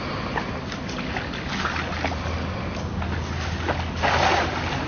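Shallow pond water splashing and sloshing as people wade and feel for fish by hand, with a louder splash about four seconds in.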